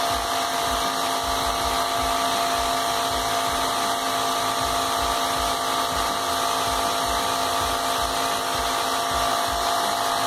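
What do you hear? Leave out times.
Graco Magnum LTS 15 airless paint sprayer running steadily in prime mode, its electric motor and piston pump humming with a regular low pulsing as it purges paint back into the bucket through the prime tube.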